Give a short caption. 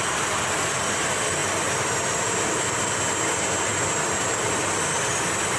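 Steady in-flight cockpit noise of a pressurised aircraft at high-altitude cruise: an even hiss of airflow over the fuselage with engine drone beneath, and a few faint steady high tones in it.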